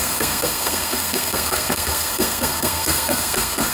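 Computer keyboard arrow keys pressed over and over, a steady run of light clicks about four or five a second that grows a little louder about halfway through, scrolling a web page up and down.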